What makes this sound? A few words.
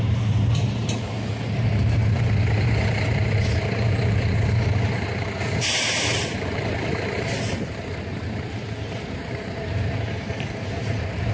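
freight train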